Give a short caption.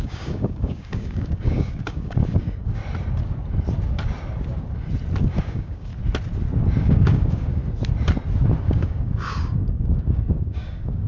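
Skis on climbing skins sliding and stepping uphill on snow, stride after stride, with a low rumble of wind on the microphone.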